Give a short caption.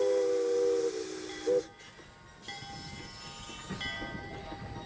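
Steam locomotive #85 blowing its whistle, a chord of several tones, in two long blasts, a short one and a final long one: the standard signal for a grade crossing.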